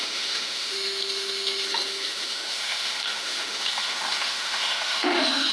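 Prawn vadas shallow-frying in oil: a faint, steady sizzle with scattered crackles as they are turned with a spatula. A louder spell of noise comes about five seconds in.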